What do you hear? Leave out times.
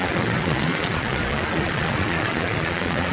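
Heavy rain pouring steadily onto a flooded street, a dense, even hiss.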